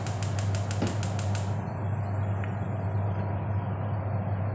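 Wooden spatula stirring a thick corn and egg mixture in a frying pan: a knock against the pan at the start, then a quick even run of light clicks for about two seconds, then soft stirring and simmering over a steady low hum.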